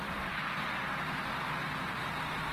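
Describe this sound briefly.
Large four-wheel-drive farm tractor's diesel engine running steadily.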